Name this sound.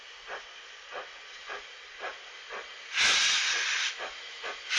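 steam locomotive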